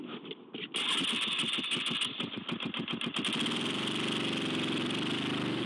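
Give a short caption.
An engine starting.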